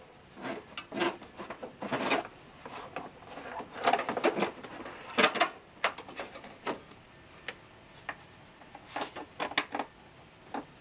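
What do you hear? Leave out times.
Hands handling parts and wiring at the firewall of a pickup's engine bay while reassembling the heater housing: irregular clicks, knocks and rustles.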